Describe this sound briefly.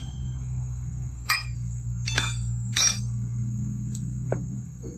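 A motor vehicle engine running steadily with general road noise.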